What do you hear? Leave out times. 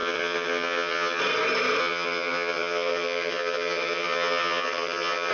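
Radio-controlled scale Volvo A45G articulated dump truck driving, with a steady engine-like running sound that holds at an even level.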